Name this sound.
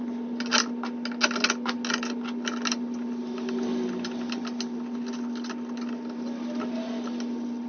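Allen key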